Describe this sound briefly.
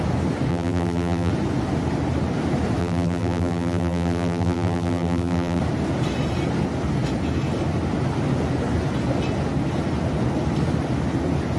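Fast floodwater rushing over an overflow weir, a steady churning roar close to the microphone.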